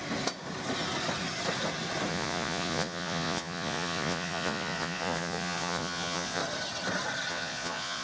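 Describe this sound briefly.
GWR pannier tank steam locomotive no. 9600 working a passenger train past, its exhaust beating in a quickening rhythm with steam hiss as it gathers speed.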